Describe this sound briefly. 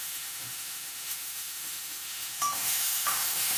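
Masala-stuffed brinjals sizzling in hot oil in a metal kadhai, with no water added yet.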